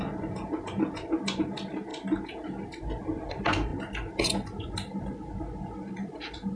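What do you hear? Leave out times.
Metal forks and spoons clinking and scraping against steel plates while eating fried rice.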